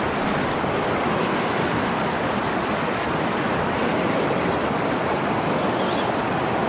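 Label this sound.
river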